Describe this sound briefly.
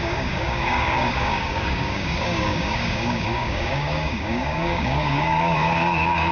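Jet ski engine running at speed, its pitch wavering up and down as the craft rides across boat wake, over rushing water and spray.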